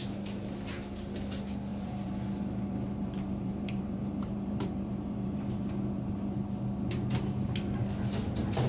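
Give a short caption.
Steady low hum inside a 1999 Thyssen lift car.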